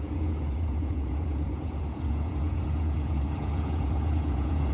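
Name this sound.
diesel train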